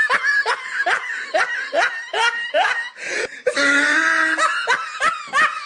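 A person laughing hard and high-pitched: a drawn-out squealing laugh, then a quick run of short, falling 'ha' bursts, another long squeal about four seconds in, and more bursts near the end.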